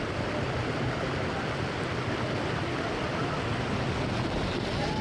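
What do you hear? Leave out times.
Small waterfall pouring into a pool: a steady rush of falling water.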